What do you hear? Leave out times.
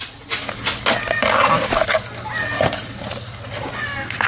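Chickens squawking and clucking.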